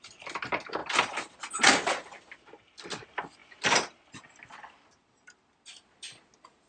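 A chain-link enclosure door being handled: a quick run of metallic rattles and knocks for about four seconds, loudest twice near the middle, then a few faint clicks.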